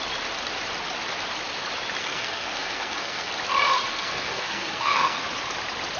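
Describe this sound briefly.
Forest ambience: a steady rush of running water.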